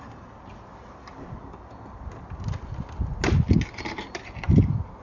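Glazing bead being prised out of an aluminium window sash with a flat screwdriver: scattered light clicks, then a burst of clicks and scraping with a couple of dull knocks about three and a half seconds in as the bead comes free.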